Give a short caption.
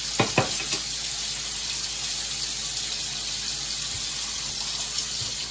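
Kitchen faucet running steadily into the sink while dishes are washed, with a few sharp clinks and knocks of dishes.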